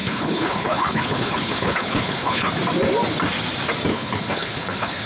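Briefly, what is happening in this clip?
GWR Small Prairie 2-6-2 tank steam locomotive running light past, its wheels clicking and clanking over rail joints and pointwork, over a steady hiss of steam.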